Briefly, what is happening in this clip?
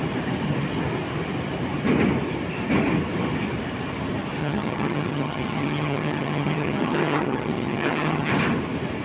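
Inside an 81-722.1 metro car running between stations: a steady rumble of the wheels and running gear, with short, louder clacks from the wheels on the track now and then.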